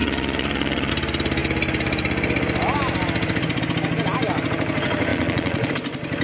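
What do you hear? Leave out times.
Kubota ER65 single-cylinder diesel engine running steadily.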